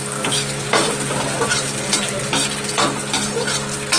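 Metal spatula stirring and scraping sliced onions frying in oil in a steel kadhai, with the oil sizzling steadily. The spatula knocks against the pan about once a second.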